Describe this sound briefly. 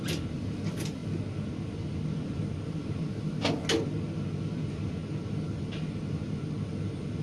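Steady low mechanical hum inside a tower crane's cab as the hook is lowered.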